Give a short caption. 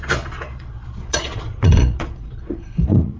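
Kitchen handling sounds while a bowl of cornflakes and milk is made: a few knocks and clunks at the fridge.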